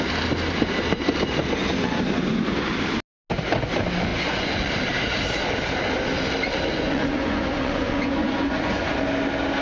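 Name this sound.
passenger train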